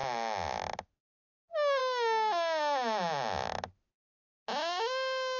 French Plastic Window Creaks (x5 Long // x5 Short).
Gear: AKG C411